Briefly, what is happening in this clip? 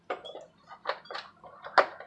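Irregular clicks, taps and light knocks of hands and fingernails handling the plastic housing of an Ionic Pro air purifier.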